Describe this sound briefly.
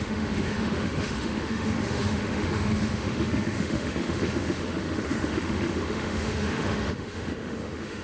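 Freight train of tank cars rolling past close by: a steady rumble of steel wheels on the rails, with a constant run of clicks and clacks from wheels crossing rail joints.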